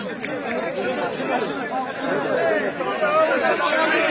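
Many people talking over one another: a dense babble of crowd chatter that grows somewhat louder.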